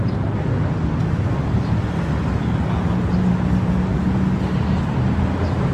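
Steady low hum of a running engine, its pitch holding level and swelling slightly partway through, over faint street noise.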